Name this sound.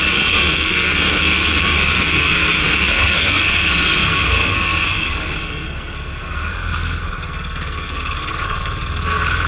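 motorcycle engine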